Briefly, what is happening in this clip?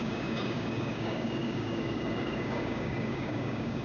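R160 subway train pulling out of the station and running off down the tunnel, a steady low rumble of motors and wheels on rail.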